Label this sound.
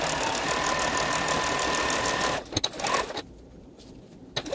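sewing machine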